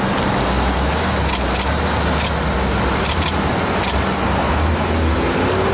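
Porsche 911's flat-six engine pulling away from the curb and accelerating into traffic: a deep, steady engine note over road-traffic noise, with a faint rising pitch near the end.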